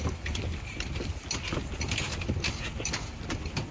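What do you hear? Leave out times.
Footsteps clicking irregularly while walking across a footbridge, over wind rumbling on the microphone.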